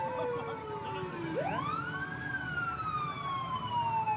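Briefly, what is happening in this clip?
Ambulance siren wailing in slow cycles. Each cycle rises quickly to a high pitch.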